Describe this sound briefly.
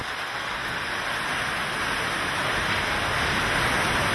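Hurricane-force wind and wind-driven rain.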